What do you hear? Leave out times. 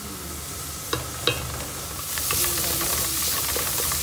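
Diced onion, garlic and ginger sizzling in oil in a metal stock pot while being stirred with a wooden spoon. The sizzle swells and eases in long stretches.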